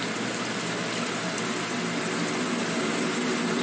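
Maple syrup running out of a stainless steel plate filter press into its steel tray as the plates are opened: a steady liquid hiss with a faint low hum underneath.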